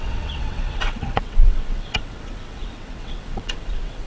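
A touring motorcycle's engine idles low and cuts off about a second in. A few sharp clicks follow, and there is a short low thump about one and a half seconds in.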